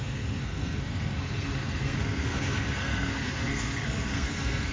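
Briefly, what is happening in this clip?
Double-stack container well cars of a freight train rolling past, a steady low rumble of steel wheels on rail.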